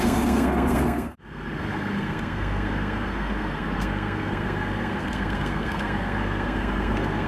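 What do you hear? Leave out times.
A GWR High Speed Train's Class 43 diesel power car running past at close range.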